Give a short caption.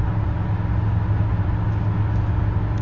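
Steady low background rumble and hum, with a few faint computer keyboard clicks as a command is typed.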